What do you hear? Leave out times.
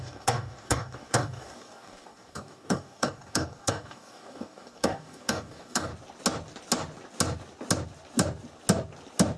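Hammer nailing wooden boards.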